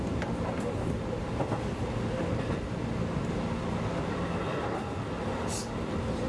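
211 series electric train running at speed, heard from inside the leading car: steady running noise and low hum, with occasional clicks of the wheels over rail joints and a brief hiss about six seconds in.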